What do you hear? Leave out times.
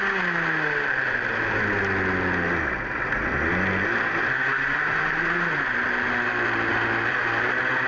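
Two-stroke gas engine of an HPI Baja 5B 1/5-scale RC buggy, heard from a camera on the car, revving up and down repeatedly as it drives.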